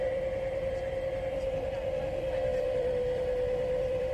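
Travel trailer's electric tongue jack motor running as it lowers the coupler onto the truck's hitch ball: a steady whine whose pitch sags slightly about three seconds in.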